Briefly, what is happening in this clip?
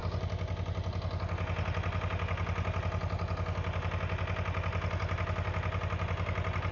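Tractor engine idling steadily.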